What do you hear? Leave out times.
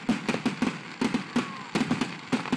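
Fireworks going off in quick succession.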